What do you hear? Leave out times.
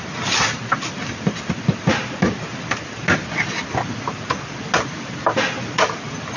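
Machete chopping into a green bamboo pole.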